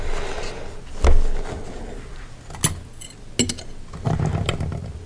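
Small metal spatula clicking and tapping against a metal makeup compact and pressed-powder pans: a few scattered sharp clicks, the loudest about a second in.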